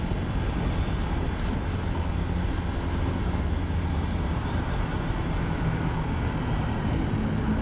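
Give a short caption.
Motorcycle engine running at a steady cruise, with wind and road noise from the ride and surrounding traffic.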